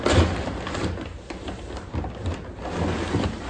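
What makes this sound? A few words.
packing paper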